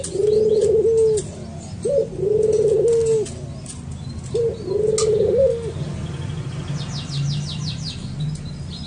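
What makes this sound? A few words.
dove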